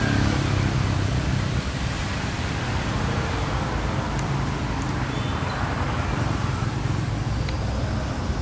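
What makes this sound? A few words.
traffic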